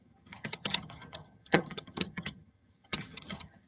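Irregular run of clicks and soft rustles: handling noise close to the microphone. The clicks come in two clusters, with a short lull just before three seconds in.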